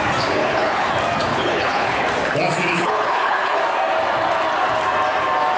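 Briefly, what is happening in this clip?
A basketball dribbling on a hardwood gym floor, short knocks repeating through a steady din of crowd chatter echoing in the gymnasium.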